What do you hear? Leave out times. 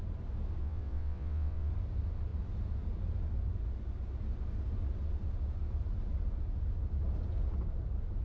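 Intercity coach cruising on a wet highway in heavy rain, heard from inside the cabin: a loud, steady low rumble of engine and road noise.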